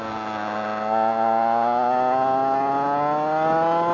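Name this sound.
kart engine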